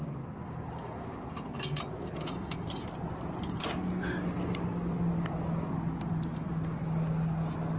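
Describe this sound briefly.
1963 Chevrolet C10's 235 straight-six idling steadily, with a few short clicks as a tail-light lens is pressed back into its housing.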